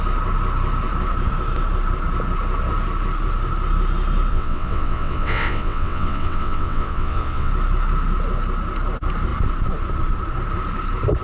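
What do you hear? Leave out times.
A steady drone with a constant high whine.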